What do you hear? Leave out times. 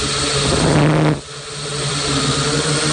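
Quadcopter drone's electric motors and propellers whining steadily, picked up at close range by a phone strapped to the drone's legs.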